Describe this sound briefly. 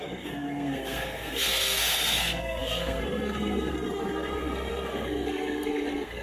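Doosan DX140W wheeled excavator's diesel engine running under load as it digs.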